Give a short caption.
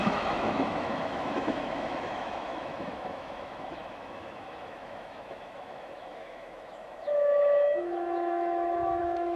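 ScotRail class 158 diesel multiple unit passing at speed.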